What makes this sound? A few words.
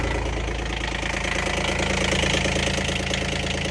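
diesel engine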